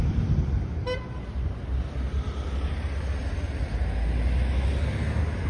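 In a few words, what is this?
wind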